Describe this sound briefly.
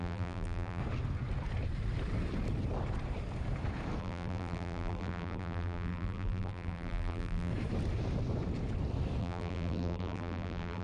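Downhill mountain bike ridden fast over rock and gravel: heavy wind noise buffeting the microphone over the tyres rumbling on the trail and the bike rattling, with sharp knocks from impacts now and then.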